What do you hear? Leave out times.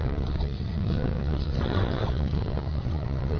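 Steady low rumble of wind buffeting the camera microphone on a slingshot ride capsule as it swings and comes down, with faint voices under it.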